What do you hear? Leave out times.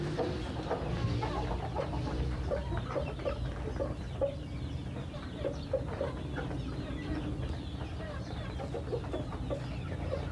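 Rhode Island Red chickens clucking in short, scattered calls over a low, steady rumble.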